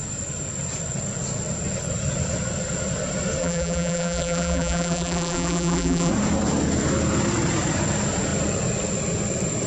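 Low steady rumble of a motor, swelling to its loudest about five and a half to six and a half seconds in and then easing off, as a vehicle passes. A thin, steady high whine runs under it.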